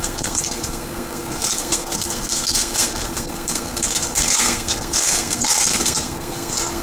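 Foil wrapper of a 2013 Panini Prizm Baseball card pack being torn open and crinkled by hand: a run of crisp crackles, loudest about four to five and a half seconds in.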